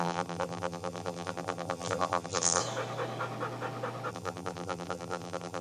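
A dog panting steadily, with a brief hiss about two and a half seconds in.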